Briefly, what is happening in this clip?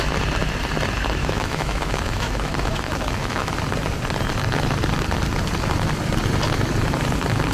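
Rain falling steadily, an even wash of noise.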